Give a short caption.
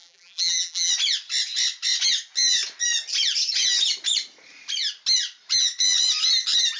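A flock of jenday conures (Aratinga jandaya) calling together: many shrill, high calls overlapping almost without pause, with a few short lulls.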